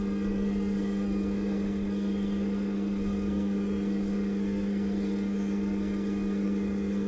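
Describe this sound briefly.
Wood lathe motor running with a steady hum. A chisel held against the spinning bowl scrapes back hardened white Milliput epoxy putty in several short spells of hissing.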